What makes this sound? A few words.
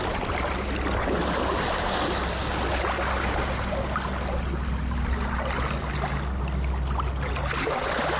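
water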